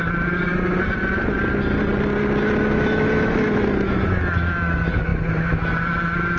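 Go-kart engine running hard at speed, heard onboard close to the kart. The engine note holds fairly steady, drops briefly a little past halfway, then climbs again.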